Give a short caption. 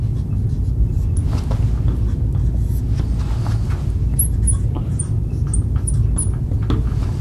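Marker writing on a glass lightboard: faint scratchy strokes.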